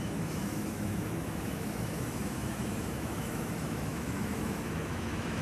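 Steady, even low rumble of outdoor background noise with no distinct events.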